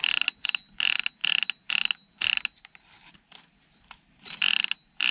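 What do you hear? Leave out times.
Ratcheting screwdriver clicking in about ten short bursts as screws are undone.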